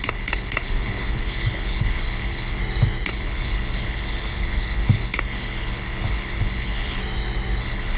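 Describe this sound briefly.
Computer mouse button clicking: single clicks and quick runs of several clicks, over a steady faint hum and hiss.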